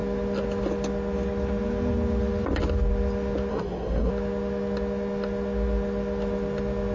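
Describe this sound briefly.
Hand soldering on a circuit board: faint ticks and small clicks from the iron tip and solder wire on the socket pins over a steady electrical hum.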